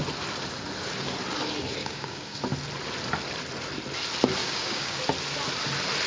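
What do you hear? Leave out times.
Chicken and tomato sizzling in oil in a metal pot while a wooden spoon stirs them.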